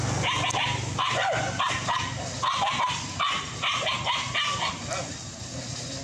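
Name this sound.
dog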